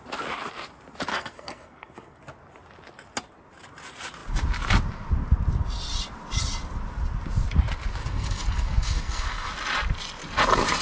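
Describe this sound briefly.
Folding camp cot being set up.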